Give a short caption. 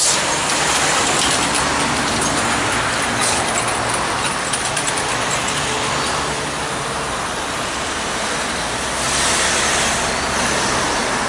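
Road traffic driving past: cars and trucks going by one after another, with engine rumble and tyre noise swelling and fading as each passes.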